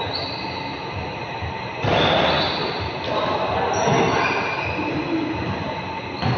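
Basketball bouncing and sneakers squeaking on a gym court, echoing in a large hall, with sharper thuds about two, four and six and a half seconds in.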